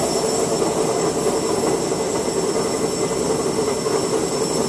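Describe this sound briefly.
Flour roller mill running.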